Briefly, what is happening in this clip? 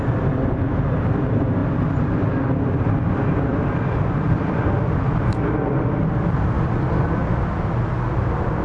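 Jet noise from a departing Emirates Airbus A380's four turbofan engines as the airliner climbs away: a loud, steady rumble with a low drone of engine tones.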